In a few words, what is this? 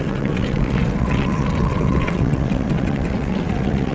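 vehicle engine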